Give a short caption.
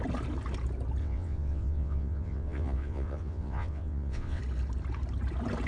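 Water lapping and trickling at the shoreline rocks over a steady low rumble, with scattered small clicks and taps from handling the fishing rod, reel and a small fish.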